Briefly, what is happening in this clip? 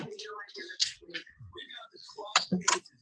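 Indistinct talking, broken by several short, sharp knocks or slaps at irregular intervals.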